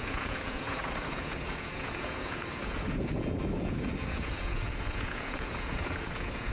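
Strong headwind buffeting the microphone of a camera on a moving mountain bike, mixed with tyres rolling over a dirt trail; a louder gust comes about three seconds in.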